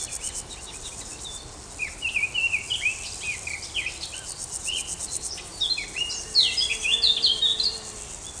Soundscapes > Nature
Morvan Grillons juin25
Quiet summer forest ambiance near Morvan, Bourgogne, France. Cicadas / crickets and some birds : blackcap, eurasian linnet, chiffchaff. Some light wind and a few bees. 2 x EM272 mics in a kind of AB stereo July 2025
forest, nature, morvan, grillons, summer, orthoptera, cicadas, field-recording, insects, birds, crickets